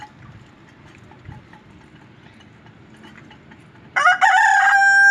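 Rooster crowing, starting about four seconds in: a few short broken notes, then one long held note lasting nearly two seconds.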